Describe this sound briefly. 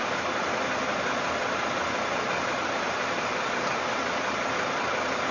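Steady, even mechanical running noise from an engine or motor.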